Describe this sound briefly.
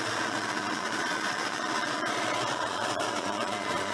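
Hoover Elite 350 upright vacuum cleaner running steadily on carpet: its 5-amp motor and seven-blade fan give a steady rushing whir with a hum, while the red-bristle dual-row brush roll sweeps the pile.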